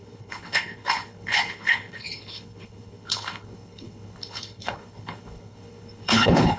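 Light clicks and knocks of a drink bottle being handled, then, about six seconds in, a loud half-second clatter as the bottle falls onto the wooden floor.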